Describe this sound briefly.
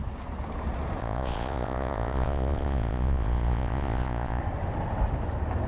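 Wind buffeting the camera microphone, a steady low rumble.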